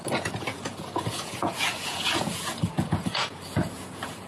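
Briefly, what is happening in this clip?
Wooden rolling pin and hands working a soft cocoa dough on a floured countertop: irregular knocks and taps as the pin meets the counter.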